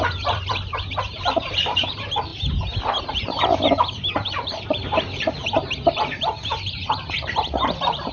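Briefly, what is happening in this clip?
Newly hatched chicks peeping constantly in quick, high calls, with a hen clucking lower beneath them.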